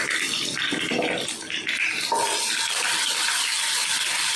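Hot oil sizzling and crackling in a small pan of tadka (mustard seeds, cumin, dried red chillies and curry leaves) as a pinch of asafoetida goes in, stirred with a spatula.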